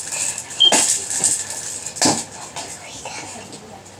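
A hand squeezing and pressing fluffy slime in a clear plastic tub, with two sharp clicks about a second and a half apart.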